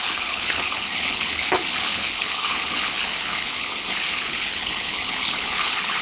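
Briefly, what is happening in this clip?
Water poured from a plastic bucket into the wash tub of a Panda XPB45 portable twin-tub washing machine, splashing onto the clothes as the tub is filled for a wash.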